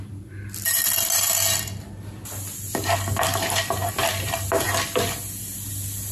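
Urad dal tipped into hot oil in a nonstick frying pan, a loud rush of falling grains and sizzle lasting about a second, then a wooden spatula stirring the dal with several scrapes and taps against the pan over a faint steady sizzle.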